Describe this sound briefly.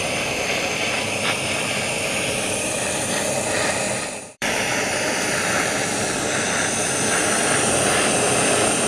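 Gas soldering torch burning with a steady hiss, its flame heating a bangle's joint for soldering.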